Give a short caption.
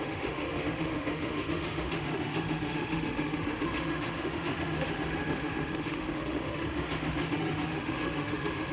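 A motor running steadily with a constant low hum.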